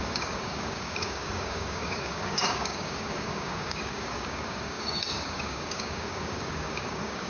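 Metal fork clinking against a plate a few times while instant fried noodles are eaten, the loudest clinks about two and a half seconds in, over a steady background hiss.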